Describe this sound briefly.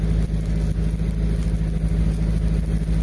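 Diesel engine-driven pipeline welder (Lincoln Pipeliner 200D) running steadily under load.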